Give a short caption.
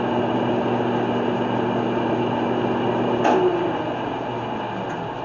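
Wood lathe motor running steadily with a hum while a rag buffs wax onto the spinning black walnut piece.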